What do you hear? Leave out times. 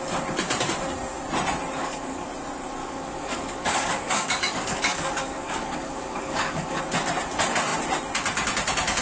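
Compact demolition machine's hydraulic tool working the rock face of a tunnel: a rapid, uneven run of hard impacts over steady machine noise.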